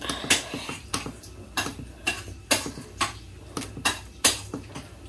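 A run of irregular sharp clicks as the controls of a stainless-steel oven are turned or set by hand, over a low steady hum.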